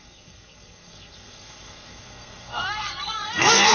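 A faint hiss, then about three seconds in, high-pitched cries that rise and fall in pitch begin. Several overlap and grow louder near the end.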